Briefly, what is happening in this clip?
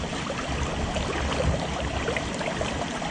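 Small waves lapping and splashing steadily against a concrete dock edge.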